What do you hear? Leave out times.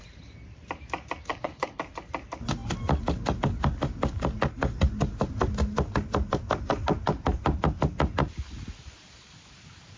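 Two cleavers chopping onion on a wooden cutting board.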